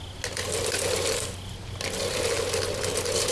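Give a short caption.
Manual push reel mower being pushed over grass, its spinning reel blades whirring and clattering against the bed knife.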